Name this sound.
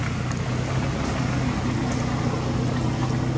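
engine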